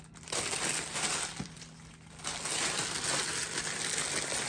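Clear plastic poly bag crinkling and rustling as a folded garment is handled and bagged, in two spells of rustling, the second longer.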